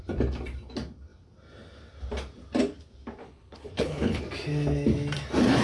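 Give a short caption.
Wooden board worked with a hand plane to take off the lip between glued boards. First come a few scattered handling knocks.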